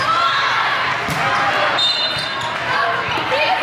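Volleyball match in a gym: many players' and spectators' voices calling out over each other, with sharp thumps of the ball being struck.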